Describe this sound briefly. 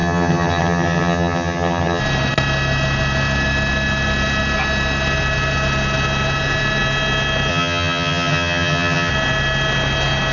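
Helicopter's turbine engine and rotor running at take-off power, heard from inside the cockpit: a steady whine of several high tones over a dense, even rotor rumble.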